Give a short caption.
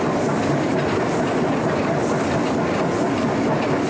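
Running noise inside the cab of a class 19D 4-8-2 steam locomotive on the move: a steady, loud din with no let-up.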